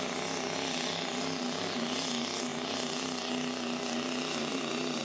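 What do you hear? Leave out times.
Diesel GMC pickup's engine pulling a weight-transfer sled at full power.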